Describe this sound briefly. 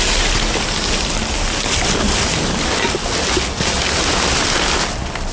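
Plastic trash bags crinkling and rustling as gloved hands dig through them, with many small crackles. A low rumble lies underneath for roughly the first two-thirds.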